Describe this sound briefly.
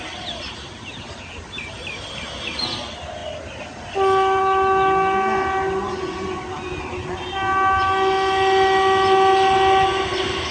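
Horn of a WAP-7 electric locomotive sounding two long blasts.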